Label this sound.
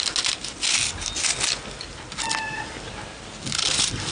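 knife cutting onion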